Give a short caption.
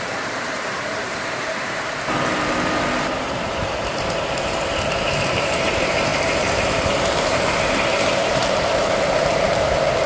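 Three-rail O-gauge model trains running on the layout track.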